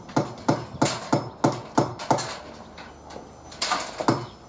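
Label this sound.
hammer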